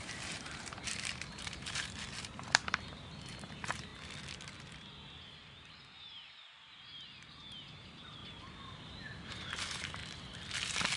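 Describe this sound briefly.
Irregular crackling and rustling.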